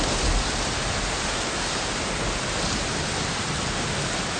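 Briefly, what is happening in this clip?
Thunderstorm: steady hissing rain with rolls of thunder.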